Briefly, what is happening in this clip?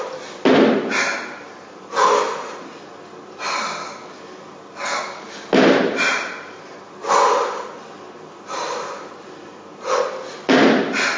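Hard, rhythmic breathing of a woman doing 18 kg kettlebell jerks.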